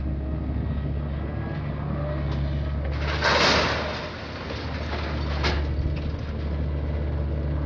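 Diesel engine of an Atlas scrap-handling excavator running steadily while its grab lets a wrecked car down onto a scrap heap. The car body lands with a loud metal crash about three and a half seconds in, followed by a smaller clank about two seconds later.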